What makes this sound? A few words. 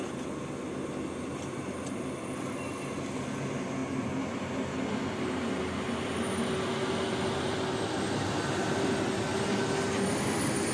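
truck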